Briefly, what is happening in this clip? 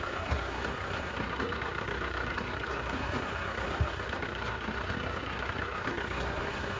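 Engine running sound for a model tractor-bulldozer pushing sand.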